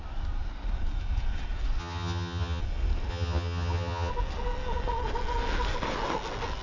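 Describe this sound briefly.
Sur-Ron electric dirt bike riding up a trail and passing close by.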